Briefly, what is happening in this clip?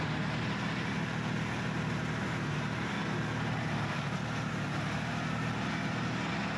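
Sonalika DI-50 RX tractor's diesel engine running at a steady speed, heard from the driver's seat as the tractor works through wet paddy mud.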